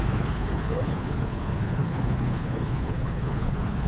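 Steady city street traffic noise: cars and motorcycles running close by, with a heavy low rumble.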